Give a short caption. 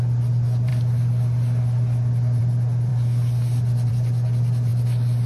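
Purple wax crayon rubbing back and forth on paper as a circle is coloured in with harder pressure. The strokes are faint under a steady low electrical hum, which is the loudest sound.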